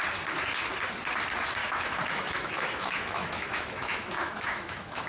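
A roomful of people clapping, thinning out over the last couple of seconds.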